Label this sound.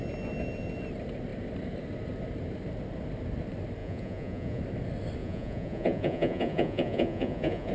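model airplane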